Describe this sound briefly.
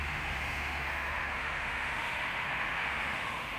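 Road traffic on a busy city street.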